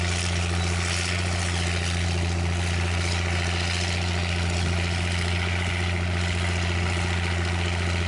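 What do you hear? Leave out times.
Caterpillar D6 crawler bulldozer's diesel engine running steadily under load as the dozer pushes earth with its blade, a deep, constant hum.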